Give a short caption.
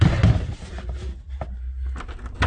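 Several dull knocks and thumps, about five, with scraping and rustling between them, as a plastic cat litter box is handled and moved.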